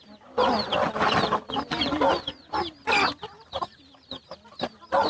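Flock of black-meat chickens feeding, giving many short high clucks and chirps. Bursts of scratchy rustling come as they peck and scratch at paper spread on the ground, loudest about half a second in and again near the end.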